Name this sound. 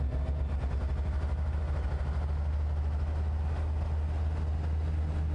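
tractor engine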